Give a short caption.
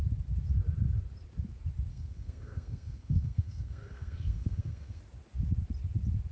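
Outdoor ambience in open grassland.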